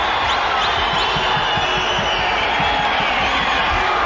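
Steady open-air background noise on a soccer pitch, with faint, distant voices of players.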